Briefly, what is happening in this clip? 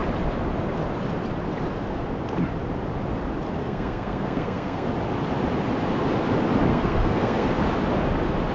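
Whitewater rushing over and around rocks in a river rapid, heard from a kayak running it: a steady, loud wash of moving water.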